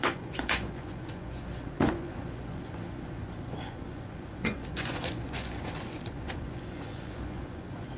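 A few sharp clacks of seasoning bottles and a jar being picked up and set down on a table, the loudest about one and a half seconds in, then a brief rustle.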